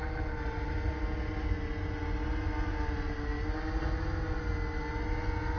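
KDS radio-controlled helicopter hovering: a steady motor-and-rotor whine that wavers slightly in pitch, over a constant low rumble.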